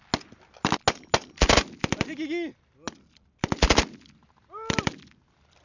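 Light machine gun, an FN Minimi type, firing several short bursts of automatic fire. Short shouted calls come between the bursts.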